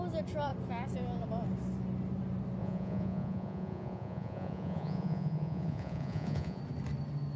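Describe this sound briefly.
Inside a New Flyer Xcelsior XD40 diesel transit bus under way: engine and drivetrain drone, its pitch shifting as the bus speeds up and slows, with road noise.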